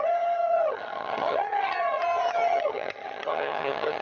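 A high-pitched voice shouting a two-syllable call twice, over the steady hubbub of an arena crowd.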